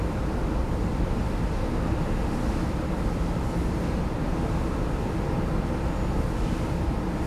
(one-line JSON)
{"title": "Lisbon, Portugal - Nearly empty terminal", "date": "2021-12-14 07:00:00", "description": "Early morning at a nearly empty part of the terminal. From outside we can listen to luggage carts and one aeroplane taxing to gate. TASCAM DR-40X on AB.", "latitude": "38.77", "longitude": "-9.13", "altitude": "104", "timezone": "Europe/Lisbon"}